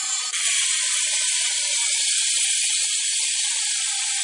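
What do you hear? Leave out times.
Angle grinder with a diamond blade wet-cutting a granite countertop, a steady hiss with its motor pitch wavering under load.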